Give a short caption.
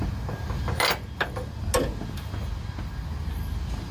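Metal tool clinks.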